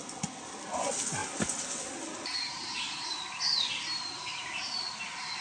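A bird calling repeatedly from about two seconds in: high, held whistles, some ending in a quick downward slur. Before it come a few knocks and scuffs of boots climbing a steep dirt trail.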